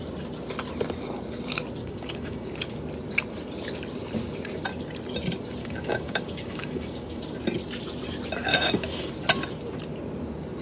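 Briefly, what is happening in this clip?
Eating a seafood boil: scattered small clicks and crackles as shrimp and crab shells are handled and peeled, light fork and dish taps, and chewing, over a faint steady hum.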